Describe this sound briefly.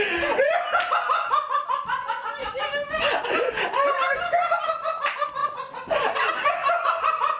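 A person laughing hard in several bouts, each a quick run of high-pitched 'ha' pulses that falls in pitch.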